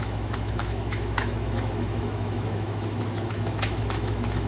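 Tarot cards being shuffled and handled: a scattering of soft card clicks over a steady low hum.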